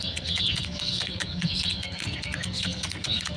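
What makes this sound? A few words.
birds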